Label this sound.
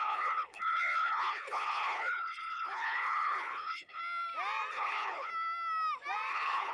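children chanting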